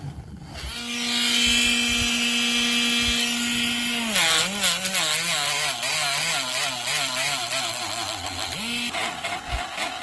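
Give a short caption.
Small handheld rotary tool with a polishing wheel running. Its motor whine dips and wavers in pitch as the wheel is pressed against a fountain pen barrel, and holds steady when the wheel runs free.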